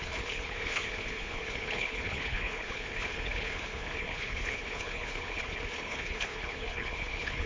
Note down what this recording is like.
contact mic at the hull of the boat, the city, the country & me: july 26, 2012